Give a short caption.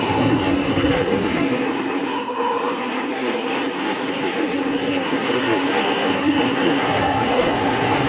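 Alstom X'trapolis electric suburban train pulling out and accelerating away. Its traction motors whine in several tones that climb steadily in pitch, over the rumble of the wheels on the rails.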